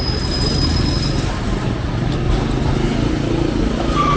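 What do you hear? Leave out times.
Steady city street ambience: road traffic from cars passing along the avenue, with a low rumble throughout and a few brief faint high tones.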